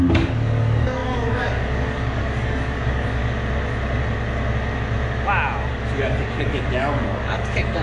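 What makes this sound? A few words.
excavator engine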